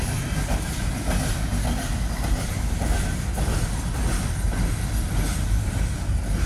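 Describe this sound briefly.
Freight cars rolling past: a steady rumble of steel wheels on the rails, with a clickety-clack of wheels over the rail joints.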